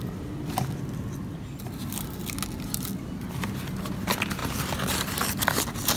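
Crinkling, crackling and light tearing as an egg tart in its foil cup and a cardboard box are handled and the tart's flaky pastry crust is picked apart. The small crackles come thicker in the second half.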